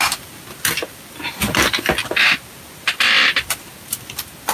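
Scattered sharp clicks and a few soft knocks, with a short rustling hiss a little past the middle.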